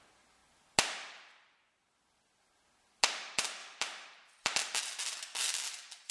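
Sharp electric cracks of a charged bank of electrolytic capacitors (about 30 mF at 100 V) short-circuiting through aluminium foil held across its electrodes, arcing and throwing sparks as it burns through the foil. One crack about half a second in, three more a few seconds later, then a fast run of cracks near the end.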